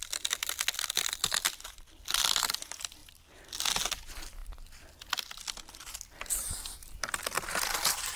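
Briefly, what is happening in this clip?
Dry leaves and twigs crackling and crunching as a long dead branch is dragged and pulled about over dry ground, in many irregular bursts.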